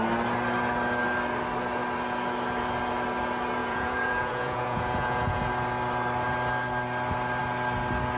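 A motor spins up quickly to speed and then runs at a steady pitch with a constant hum.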